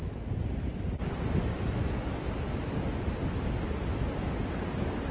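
Steady, loud rush of Niagara Falls' Horseshoe Falls, heavy in the low end, with wind buffeting the microphone.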